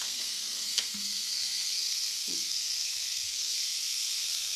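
Rattlesnakes rattling, several at once, blending into a loud, steady, high buzzing hiss. A single sharp click sounds about a second in.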